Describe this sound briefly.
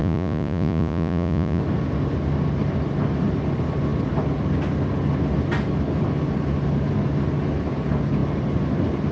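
Indesit IDC8T3 8 kg condenser tumble dryer running mid-cycle: a steady low hum over an even whirring of the turning drum and fan, with a few faint clicks.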